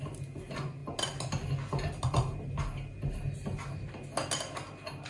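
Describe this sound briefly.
Metal teaspoon clinking against a small metal bowl and a metal mesh sieve as sugar is scooped and sifted: scattered light clicks and taps.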